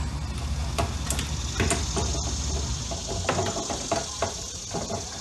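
Light metal clicks and taps from a small hand tool working a hose clamp on the intake plenum of a BMW S85 V10, with a quick run of small ratcheting clicks a little over halfway through as the clamp is loosened.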